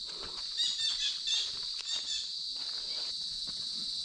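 Steady, high-pitched insect chorus in the forest, with footsteps on a dirt trail and a brief run of short chirps about a second in.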